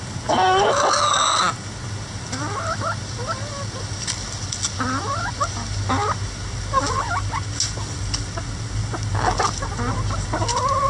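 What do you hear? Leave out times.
A flock of backyard hens and roosters clucking steadily.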